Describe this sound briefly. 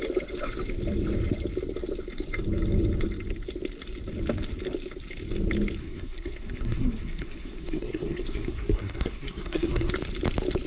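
Muffled underwater sound from a camera held below the surface: a low, uneven rumble of water moving around the housing, with scattered faint clicks.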